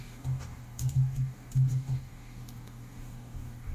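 Computer keyboard being typed on: scattered keystrokes and clicks, busiest in the first couple of seconds, then sparser.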